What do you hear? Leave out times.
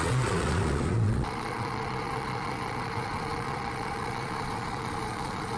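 Fire engine's diesel engine running as the pumper moves slowly and idles.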